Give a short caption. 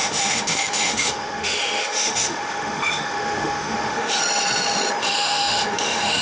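Wood lathe turning a wooden spindle while a turning tool scrapes and cuts the spinning wood, a rasping scrape in many short repeated strokes. The lathe's electric motor hums steadily underneath.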